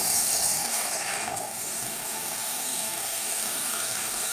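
Steady hiss of water rushing through the boiler's opened pressure-reducing fill valve as the hydronic system refills. A short knock sounds near the end.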